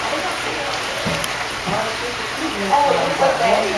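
Indistinct voices over a steady hiss of indoor background noise, the voices becoming clearer about two and a half seconds in.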